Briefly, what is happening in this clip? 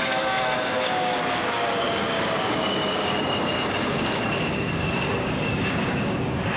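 Bombardier CRJ-200 regional jet's two rear-mounted General Electric CF34 turbofans at climb-out thrust, passing overhead.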